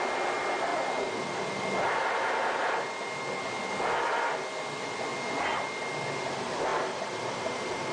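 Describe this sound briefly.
Flatbed cutting plotter kiss-cutting a sheet.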